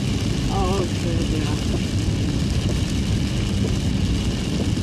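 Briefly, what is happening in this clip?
Inside a car driving through heavy rain on a flooded road.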